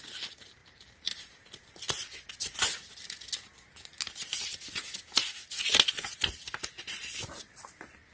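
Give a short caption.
Pages of a small folded paper user manual being flipped and handled.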